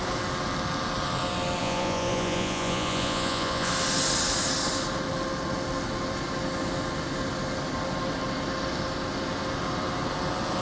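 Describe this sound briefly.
Electric brushless outrunner motor and pusher propeller of a small foam RC plane whining steadily in flight.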